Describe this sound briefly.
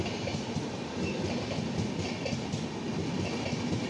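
Red passenger coaches of an Indian Railways train running through a station at speed: steady rolling and rushing noise with wheels clicking over rail joints.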